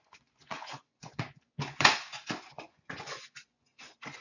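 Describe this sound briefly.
Upper Deck Ice hockey card packs being torn open and the wrappers crinkled, with cards handled: a run of short ripping and rustling sounds, some sharper and louder than others.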